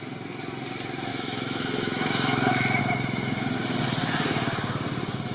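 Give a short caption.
A passing motor vehicle's engine.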